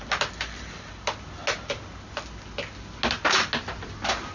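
Scattered light clicks and taps at irregular intervals, with one louder knock about three and a half seconds in: handling noise while getting ready to switch on a vacuum cleaner, its motor not yet running.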